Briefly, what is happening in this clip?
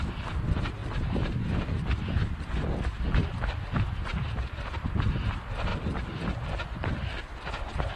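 A runner's own footsteps on a tarmac path, heard through a head-mounted camera as a steady running rhythm of light strikes, over a low rumble from movement on the microphone.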